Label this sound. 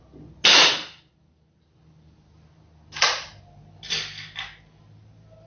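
air rifle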